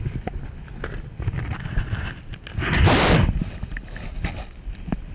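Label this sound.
water splash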